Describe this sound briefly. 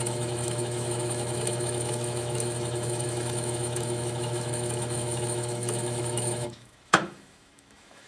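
920B toroid winding machine running steadily as it winds wire onto a toroid core.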